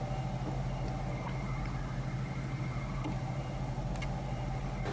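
Brother ScanNCut cutting machine drawing at slow speed with a quill pen in its carriage. Its motors give a low, steady hum with a few faint ticks.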